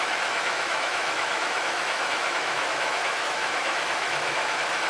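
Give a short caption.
Epilog Mini laser engraver running through an engraving job: a steady mechanical whir and hiss, with faint steady tones and a low hum that comes and goes as the laser head travels over the workpiece.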